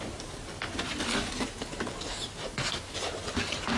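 Close-miked open-mouth chewing of a mouthful of rice and oily mutton curry, with wet smacks and small mouth clicks. One sharp click near the end is the loudest sound.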